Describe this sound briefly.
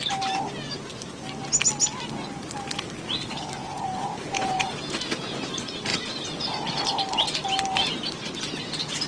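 Gouldian finches chirping and twittering as they flutter and peck at toasted eggshell held on a hand, with scattered sharp clicks.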